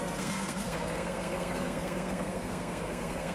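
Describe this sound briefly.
Mahindra Jivo 245 DI compact tractor's two-cylinder diesel engine running steadily as the tractor drives slowly, heard close up from the driver's seat.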